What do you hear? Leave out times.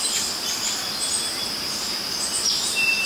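Steady high-pitched drone of insects.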